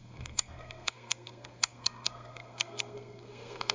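A string of sharp, irregular clicks, about ten of them, close to the microphone, over a steady low hum.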